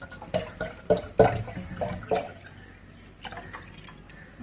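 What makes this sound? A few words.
pouring water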